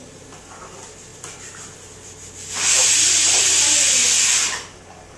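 A loud, steady hiss that starts suddenly about two and a half seconds in, lasts about two seconds and cuts off. Before and after it, a ladle quietly scrapes as it stirs thick curry in a metal kadai.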